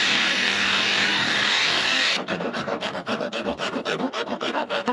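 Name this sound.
saw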